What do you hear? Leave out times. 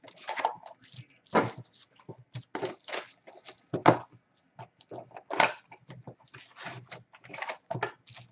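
A foil trading-card pack wrapper being torn open and crinkled by hand: irregular bursts of crackling and tearing.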